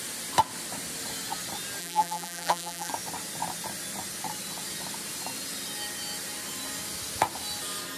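Screwdriver driving screws through rubber feet into a sheet-metal plate: sharp metal clicks and taps, with a run of light clicks about one and a half to three and a half seconds in, over a steady hiss.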